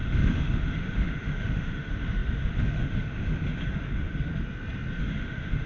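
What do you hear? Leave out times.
Riding on a Vespa GTS Super Sport 125 scooter: its single-cylinder four-stroke engine drones steadily under heavy wind rumble on the microphone.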